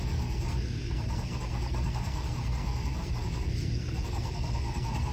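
Crayola colored pencil scratching across coloring-book paper in continuous shading strokes, a faint scratchy sound that shows the pencil dragging rather than gliding on this paper.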